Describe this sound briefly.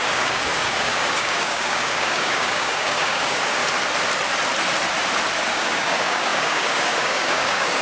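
Heavy rain falling together with muddy floodwater rushing down a dirt street, one steady, even hiss with no breaks.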